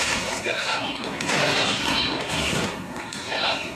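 Indistinct talking in the background, with one loud thump about one and a half seconds in.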